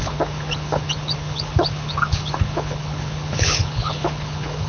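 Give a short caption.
Broody bantam hen clucking softly on her nest while her newly hatched chick peeps in several runs of quick, high chirps, with light rustling in the nest bedding.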